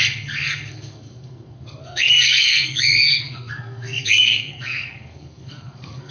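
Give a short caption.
Flock of cockatiels calling: about six bursts of loud, shrill calls, each a quick run of falling notes, over a faint steady low hum.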